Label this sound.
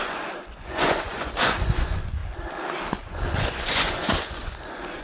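footsteps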